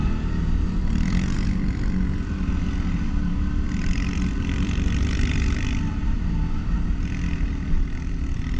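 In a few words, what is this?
ATV engine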